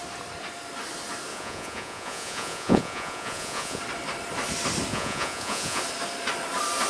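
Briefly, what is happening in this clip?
GNR N2 0-6-2T steam tank locomotive working past, its exhaust chuffing in regular beats over a hiss of steam, growing louder as it draws near and easing a little as it moves away.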